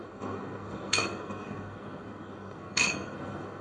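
Metal spoon stirring chopped salsa in a glass bowl: soft scraping, with two sharp ringing clinks of the spoon against the glass about two seconds apart.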